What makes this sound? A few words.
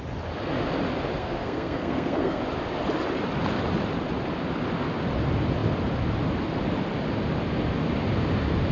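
ocean surf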